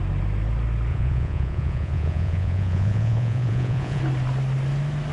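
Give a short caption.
Off-road 4x4's engine heard from inside the cab as it crawls a muddy track, revving up and easing off several times.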